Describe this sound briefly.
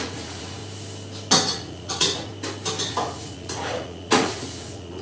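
Irregular clatter and sharp knocks of a long-handled dustpan and brush sweeping up spilled seeds from a hard kitchen floor.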